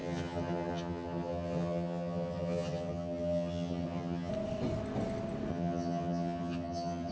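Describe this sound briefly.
Seoul Subway Line 4 train heard from inside the car, running and slowing into a station: a steady rumble of wheels on rail with scattered clicks over the joints.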